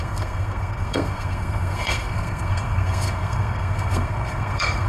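A few sharp metal clicks and knocks, three in all, as a new rear shock absorber is compressed by hand and lined up with its lower mount on the axle, over a low steady hum.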